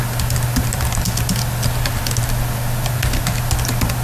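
Typing on a computer keyboard: a run of irregular key clicks, a few of them louder, over a steady low hum.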